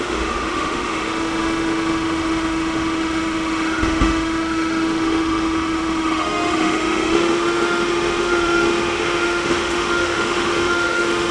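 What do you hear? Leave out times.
Komatsu PC130-8 excavator's diesel engine and hydraulics running steadily while it digs.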